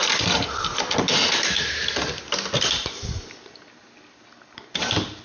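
HP Photosmart 3210 inkjet printer's head-cleaning mechanism running a cleaning cycle, with motor and gear noise and many clicks as the service station works the print heads. It stops about three seconds in, and one short clack follows about four and a half seconds in.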